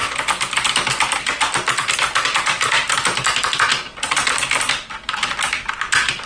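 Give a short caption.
Xenics Titan Optical V2 mechanical keyboard with Outemu optical blue (clicky) switches being typed on fast: a dense, continuous stream of clicky keystrokes with a few short pauses.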